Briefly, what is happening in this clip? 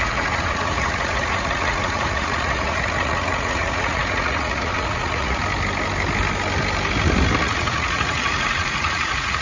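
1986 International T444 7.3-litre V8 diesel idling steadily.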